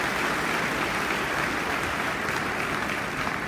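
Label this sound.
applause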